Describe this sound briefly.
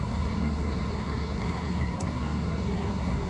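Mercedes-Benz coach's diesel engine running with a steady drone as the bus moves off slowly and turns.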